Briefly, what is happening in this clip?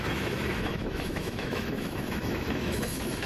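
Freight train tank cars and covered hopper cars rolling past: steady wheel-on-rail noise with the clickety-clack of wheels over rail joints.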